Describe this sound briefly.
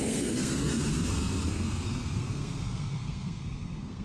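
An airplane passing overhead.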